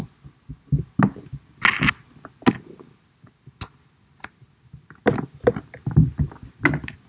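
A stylus tapping and knocking on a tablet's glass screen while drawing. The short, sharp taps come irregularly: the loudest about two seconds in, then a denser run of them in the second half.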